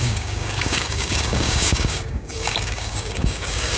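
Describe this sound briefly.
Handling noise from a handheld phone carried while walking: rustling of clothing against the microphone and a few soft knocks over a low rumble.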